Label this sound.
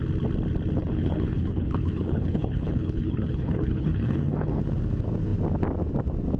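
truck exhaust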